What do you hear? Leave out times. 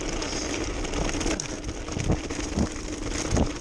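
Mountain bike rolling fast over a gravel forest track: a steady rumble of the tyres on gravel, broken by about a dozen sharp knocks and rattles at irregular moments as the bike jolts over bumps.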